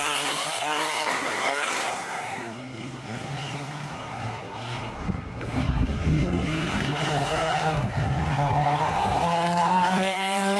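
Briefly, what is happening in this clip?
Vintage dual rear-engine go-karts racing, their small engines revving up on the straights and dropping back into the corners over and over.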